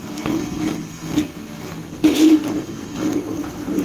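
Metal spatula scraping and stirring thick spice paste around a wok in irregular strokes, with one louder scrape about two seconds in. The paste is being dry-fried without oil, cooking off its water.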